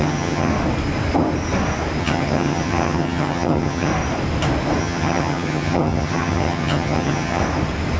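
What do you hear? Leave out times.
The 1946 Rankin & Blackmore triple-expansion steam engine of a paddle steamer running under way.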